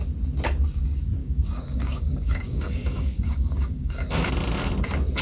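Hands handling a metal lightsaber hilt: scattered light clicks and rubbing, with a longer scratchy stretch from about four and a half seconds in, over a low steady hum.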